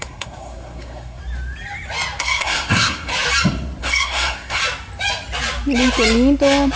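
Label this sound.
goose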